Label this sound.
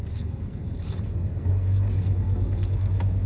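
van engine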